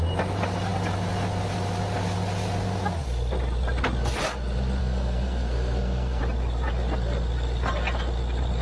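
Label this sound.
drilling rig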